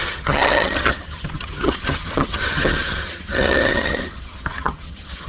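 A climber breathing hard, with several audible hissing breaths, and scattered sharp clicks and knocks of boots and hands on rock during a quick descent of a rocky gully.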